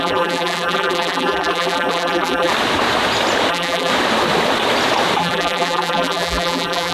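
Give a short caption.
Steady rushing of running water, like a stream.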